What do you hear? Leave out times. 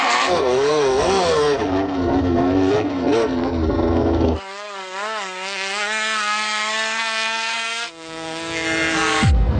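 Repsol Honda RC213V MotoGP bike's V4 engine revving hard, its pitch rising and falling in quick swoops as the throttle is worked.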